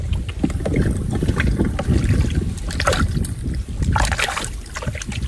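Hands splashing and sloshing through shallow muddy water, with irregular small wet splats and drips, heaviest about two and a half and three and a half seconds in.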